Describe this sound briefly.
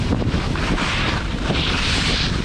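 Wind buffeting the microphone while skiing downhill, over the hiss and scrape of skis on packed snow that swells and fades with each turn.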